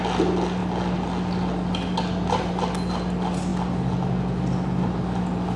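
Metal bowls being handled on a concrete floor: a clatter as one is picked up, then scattered light knocks and clinks with a brief metallic ring, over a steady low hum.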